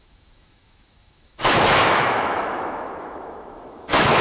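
Two rifle shots about two and a half seconds apart, fired at a hog through a thermal scope. Each is a sharp, very loud crack whose echo rolls away slowly over the next couple of seconds.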